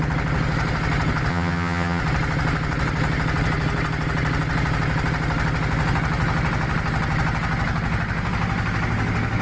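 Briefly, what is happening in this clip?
Engine of a wooden motorboat running steadily under way.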